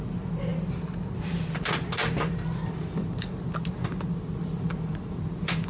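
Scattered light taps and clicks from hands striking and brushing against each other while signing, the sharpest about two seconds in, over a steady low hum.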